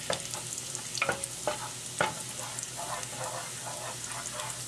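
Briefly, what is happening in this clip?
Minced garlic sizzling in foaming melted butter in a frying pan, stirred with a wooden spatula that knocks and scrapes against the pan a few times.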